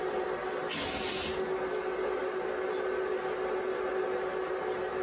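Arc welder's arc hissing and crackling steadily over a steady hum, with a louder sharp burst about half a second in. Weld is being built up on the head of a seized, rusted blade screw, to heat it and give something to grip.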